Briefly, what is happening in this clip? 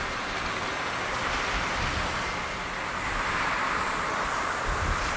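Airbus A320-200 jet engines running at idle on the runway.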